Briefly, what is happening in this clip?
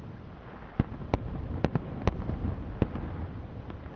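Aerial fireworks shells bursting at a distance.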